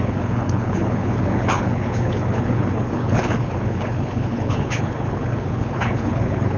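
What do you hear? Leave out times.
Steady low hum with a few faint, scattered clicks and taps.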